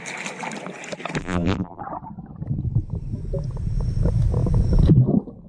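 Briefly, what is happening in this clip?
Scuba diver breathing underwater through a regulator: long stretches of exhaled bubbles rumbling and gurgling.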